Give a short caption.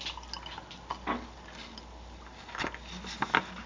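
Kitchen handling sounds: liquid poured into a glass, and scattered clinks and knocks of dishes on a counter.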